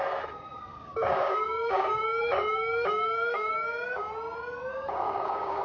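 Emergency vehicle sirens sounding: a slow falling wail overlaps a fast yelp of rising sweeps, about two a second, with buzzy horn-tone blasts at the start and near the end.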